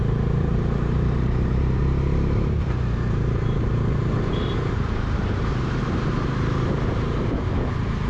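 Motorcycle engine running at a steady cruise, heard on board the rider's own bike, with wind noise over the microphone.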